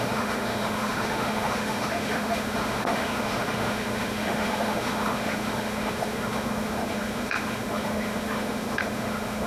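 Steady low background hum with a few short, sharp clicks spread through it, the loudest a little past the middle.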